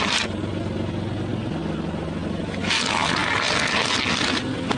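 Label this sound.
crushed pencils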